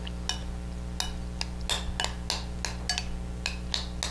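A metal utensil clinking against a small glass bowl while diced avocado is stirred with lemon juice and salt: light, irregular clinks, about three a second.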